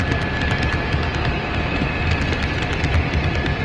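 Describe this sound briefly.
HO-scale model grain hopper cars rolling past on layout track: a steady rumble of small wheels on the rails with many little clicks over the rail joints. A faint high whine comes and goes.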